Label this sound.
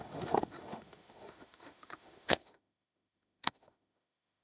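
battery terminal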